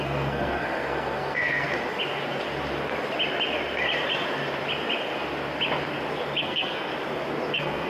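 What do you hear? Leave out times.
Birds chirping.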